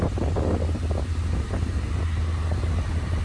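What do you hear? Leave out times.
Motorboat engine running steadily at speed.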